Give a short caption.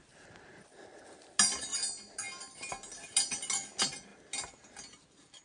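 Steel wire fence netting being handled: a few sharp metallic clicks.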